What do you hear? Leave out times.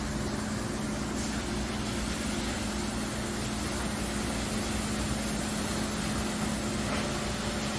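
Car wash tunnel equipment running: a steady motor hum over a constant rushing noise, with no change in level.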